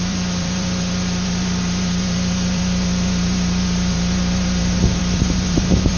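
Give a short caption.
Steady hiss with a low electrical hum underneath, the noise floor of the film's transfer rather than any sound from the party.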